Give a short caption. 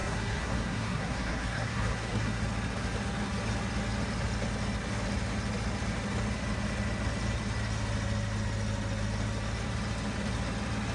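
Small farm tractor's engine running steadily while the tractor drives along, heard close up from the driver's seat.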